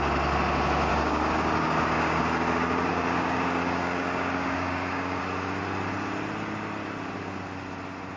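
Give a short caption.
School bus engine running as the bus drives off, the sound fading steadily as it moves away.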